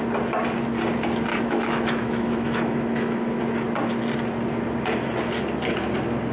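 Churros being rolled in cinnamon sugar on a plastic plate: light scraping with scattered small clicks and taps, over a steady background hum.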